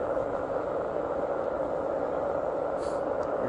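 An MFJ-9420 20-meter SSB transceiver receiving through its speaker: a steady, muffled hiss of band noise with the garbled sideband voices of an on-air net in it.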